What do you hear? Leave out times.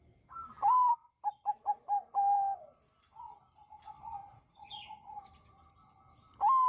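A Bangkok-type zebra dove (perkutut) cooing.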